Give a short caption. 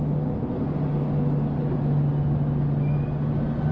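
Moving express train.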